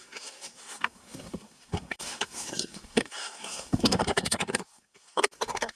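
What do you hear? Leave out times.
Knocks, clicks and scraping from a plastic door and its frame being handled and fitted on its hinges.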